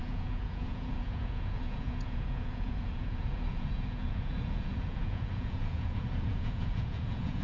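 A long train rolling past, a steady loud rumble of its cars and wheels on the rails.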